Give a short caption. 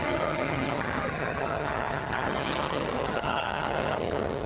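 Table tennis rally: the ball clicking off bats and table in quick succession, over indistinct voices.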